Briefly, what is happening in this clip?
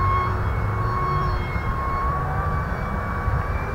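High-pitched whine of the HobbyKing PrimeJet Pro's electric motor and propeller, flying on a 4S battery.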